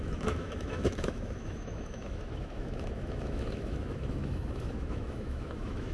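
Steady city street ambience with a low traffic rumble, and two sharp clicks about half a second in.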